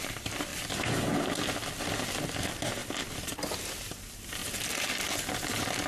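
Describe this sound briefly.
Hands squeezing and crushing soft, dry chunks of coloured chalk into powder: a continuous crumbling, crackling sizzle.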